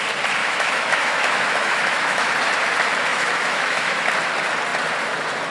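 Audience applauding, dense and steady, easing off near the end.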